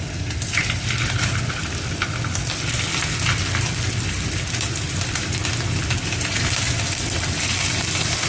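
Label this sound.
frying chicken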